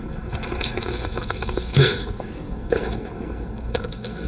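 Cardboard game box being handled and opened: light scrapes and small clicks, with one sharp knock about two seconds in and a rising scraping hiss near the end.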